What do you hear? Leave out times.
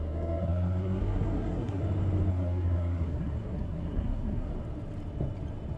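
Isuzu Erga CNG city bus heard from inside the cabin.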